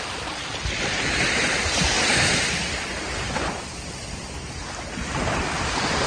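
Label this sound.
ocean waves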